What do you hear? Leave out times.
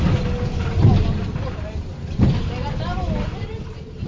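City bus driving, heard from inside the passenger cabin.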